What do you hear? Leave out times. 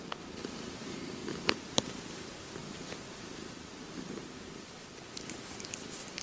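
Domestic cat purring steadily, right up close, the purr swelling and easing with each breath.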